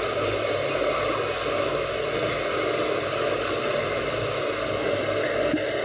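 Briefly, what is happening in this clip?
Steady, muffled rushing noise heard through water.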